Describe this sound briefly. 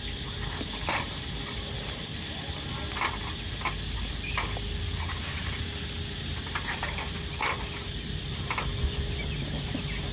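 Chickens calling in the background.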